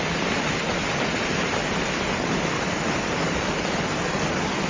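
Steady rush of a swollen, muddy river in flood, pouring through the remains of a washed-out bridge.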